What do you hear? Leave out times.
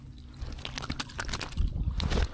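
Shallow saltwater sloshing and splashing as a hooked speckled trout is pulled in by hand to the surface.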